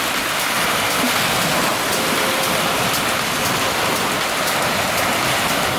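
Small Baltic Sea waves breaking and washing up a sandy shore: a steady rushing hiss.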